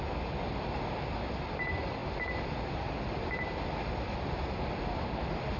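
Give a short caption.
Steady wind rushing over the microphone outdoors.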